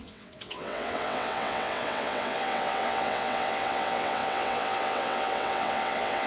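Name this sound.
hair dryer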